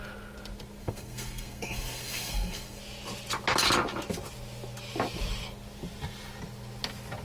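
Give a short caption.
Clicks, clinks and handling noise of hands and tools working on a plastic RV toilet vacuum breaker and its water line.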